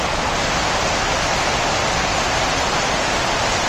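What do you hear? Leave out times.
Steady rain falling on trees and leafy shrubs, an even hiss with no breaks.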